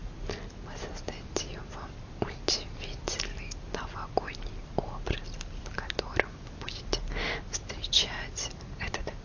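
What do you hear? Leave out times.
A woman whispering close to the microphone, with frequent small mouth clicks between the soft, breathy words.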